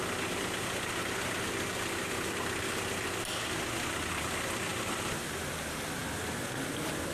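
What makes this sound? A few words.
traffic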